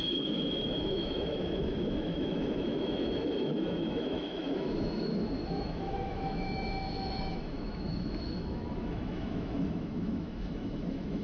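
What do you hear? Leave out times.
Le Petit Train Jaune, a metre-gauge electric train, running steadily along the track with a continuous rumble from the wheels and cars.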